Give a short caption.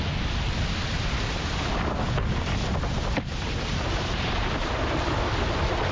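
Strong wind buffeting on an action camera's microphone, mixed with the rushing hiss of a wakeboard carving through water and throwing spray.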